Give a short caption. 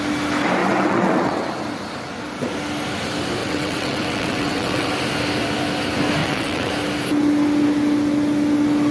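Sawmill canter line running: the PR BG 35-45's twin-motor circular-saw machine and its chain and roller conveyors give a steady loud hum over a rush of machine noise.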